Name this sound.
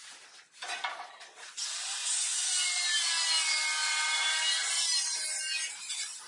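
screed bar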